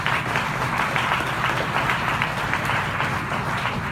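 Audience applauding, a dense run of many handclaps that thins to fewer, separate claps near the end.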